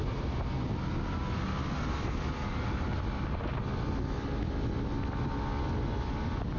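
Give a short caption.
Heavy wind rushing over the microphone of a moving motorcycle, with engine and road noise underneath.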